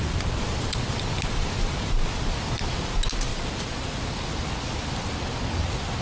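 A handful of short, sharp clicks and taps as a Tekto A3 Delta automatic folding knife is handled, the loudest a little over two and a half seconds in, over a steady light hiss.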